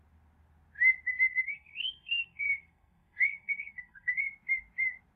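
A person whistling a short tune in two phrases of about two seconds each, single wavering notes rising and falling, with a brief pause between them.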